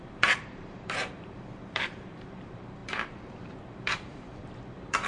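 Metal spoon stirring pasta through a thick cheese sauce in a cast-iron skillet, scraping the pan about six times, roughly once a second.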